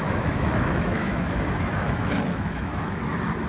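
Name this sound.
jet aircraft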